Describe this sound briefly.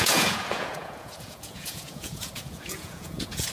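Shotgun fire during a practical shooting stage.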